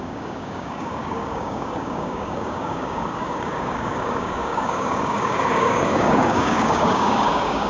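MTR Island Line M-Train, an electric multiple unit, running past on the track as it enters the station. It gives a steady rush of wheel and running noise that grows louder to a peak about six seconds in, then eases as the last car goes by.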